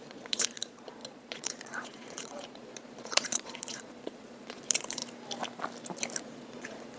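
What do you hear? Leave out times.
Crunching and chewing of a hard, brittle white clay chunk.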